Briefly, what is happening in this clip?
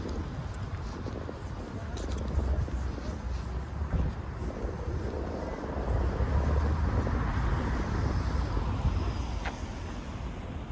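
Road traffic.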